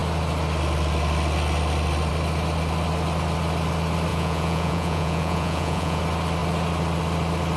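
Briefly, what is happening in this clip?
Ford 8830 tractor's six-cylinder turbo diesel running steadily under load while pulling a working Claas round baler.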